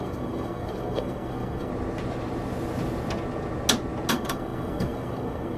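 Three sharp clicks in quick succession about four seconds in, from the rotary time-per-division switch of a Tektronix 2215 oscilloscope being turned a few detents. A steady low bench hum runs underneath.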